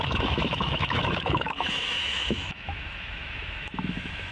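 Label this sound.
scuba bubbles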